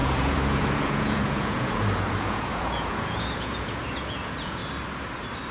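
Road traffic noise slowly fading away, with small birds chirping repeatedly from about two and a half seconds in.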